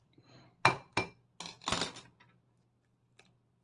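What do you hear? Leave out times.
An egg knocked against the rim of a ceramic bowl to crack it: a few sharp clinks.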